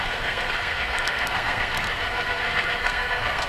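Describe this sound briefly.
HO scale model freight cars rolling steadily along the track, a continuous rolling hum of small wheels on rail with a few sharp clicks.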